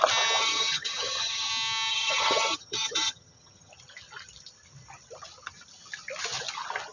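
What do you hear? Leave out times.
Backpack electrofishing shocker buzzing with a steady electric whine while its probe poles sweep through a shallow stream, with water splashing and sloshing around the wading legs.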